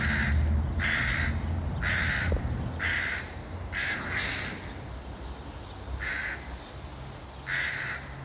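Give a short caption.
Hooded crows giving short, harsh caws again and again, mobbing calls aimed at a cat.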